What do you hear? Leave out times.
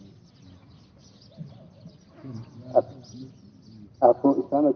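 Small birds chirping faintly in the background during a pause in a man's talk.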